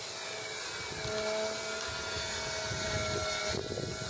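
Radio-controlled aerobatic model airplane's motor and propeller humming steadily in flight, growing a little louder about half a second in. Two sharp clicks near the end.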